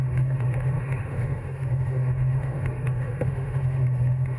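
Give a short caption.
Wake boat's inboard engine running at a steady idle, heard from the stern as a constant low drone.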